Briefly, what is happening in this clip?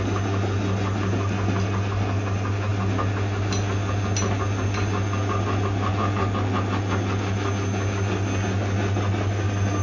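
Electric-driven meat grinder running steadily, its motor and belt-driven wheel giving a strong, even hum, while chocolate eggs are ground in its hopper.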